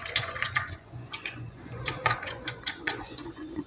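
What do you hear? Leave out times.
Light, irregular clicks and taps of a stainless steel mesh strainer knocking against a glass bowl while it is shaken to strain a blended yogurt drink.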